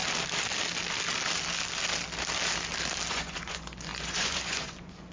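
Clear plastic bag crinkling as hands work a spinning reel out of it, dense and crackly, easing off about a second before the end.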